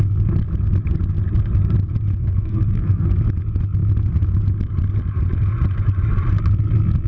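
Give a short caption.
Steady low rumble of wind on an action camera's microphone, mixed with the noise of mountain bike tyres rolling fast over a dirt singletrack trail.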